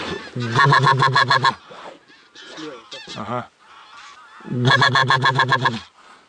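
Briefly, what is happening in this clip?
Goose honking.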